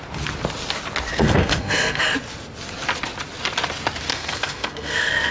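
Paper envelope rustling and crinkling as it is handled, with scattered light clicks and knocks and two short hissy rustles, one about one and a half seconds in and one near the end.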